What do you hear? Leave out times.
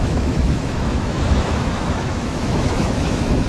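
Hurricane-force wind and driving rain: a dense rushing noise that swells and eases with the gusts, with wind buffeting the microphone.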